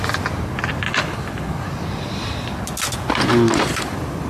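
Small clicks and taps of fishing tackle being handled at the seatbox, with a denser cluster of sharper clicks and rattles about three seconds in.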